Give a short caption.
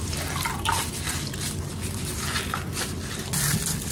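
Water dripping and splattering into the sink as gloved hands wring brine out of salted napa cabbage, in short irregular drips and squelches.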